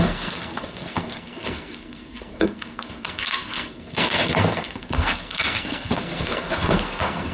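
A cardboard box being handled and its packing tape slit with a utility knife, then its flaps opened: scattered scrapes, taps and rustles of cardboard, the sharpest about four seconds in.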